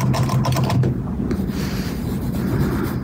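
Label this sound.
clicks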